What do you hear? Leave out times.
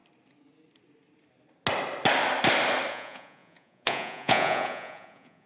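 Mallet striking the handle of a firmer chisel, driving the blade into wood to chop out a groove. The blows come in short runs of two to four, with pauses between.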